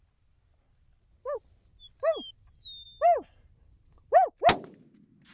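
Four short barks, each rising and falling in pitch, about a second apart, then a single rifle shot about four and a half seconds in with a short echo. A bird chirps briefly between the barks.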